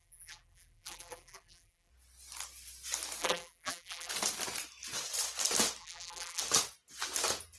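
Clear plastic packaging on saree boxes crinkling and rustling in irregular bursts as the boxes are handled and moved, busiest in the middle, over a steady low hum.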